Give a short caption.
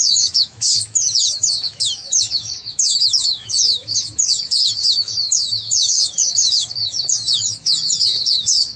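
A flock of white-eyes (pleci) chirping together in a dense, continuous chatter of high, quick notes.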